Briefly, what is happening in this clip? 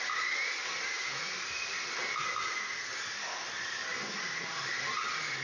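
Small electric motors of 1/28-scale Mini-Z and Xmod RC cars racing, heard as a steady high hiss with short rising whines now and then as cars speed up.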